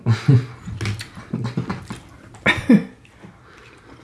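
Close-miked chewing and mouth sounds of people eating, with light fork clicks on a plate and a brief murmur falling in pitch just before three seconds in.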